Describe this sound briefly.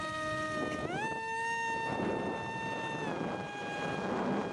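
RC model airplane's motor and propeller whining, heard from a camera on board in flight.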